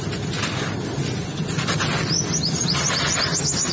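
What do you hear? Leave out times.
Hands scooping, squeezing and sifting dry sand mixed with fine crushed-stone grit.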